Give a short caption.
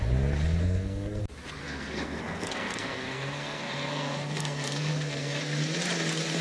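Car engine revving hard and dropping back again and again as a car is driven quickly around a cone course in an autotest.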